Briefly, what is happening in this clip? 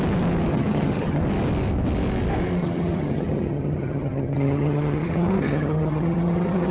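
Formula Ford racing car's 1600 cc Ford Kent crossflow four-cylinder engine, very loud from the cockpit, running hard at high revs.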